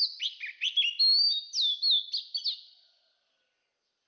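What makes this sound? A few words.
magpie-robin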